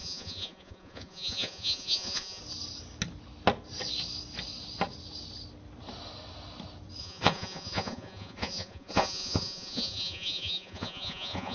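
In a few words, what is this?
handling noise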